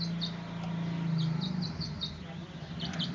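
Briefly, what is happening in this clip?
Domestic pigeons cooing, a low drawn-out rumble that breaks and resumes, with clusters of short high chirps repeating over it.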